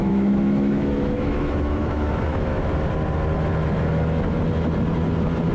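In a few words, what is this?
outboard motor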